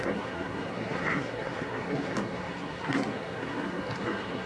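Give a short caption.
Sculling boats rowing past.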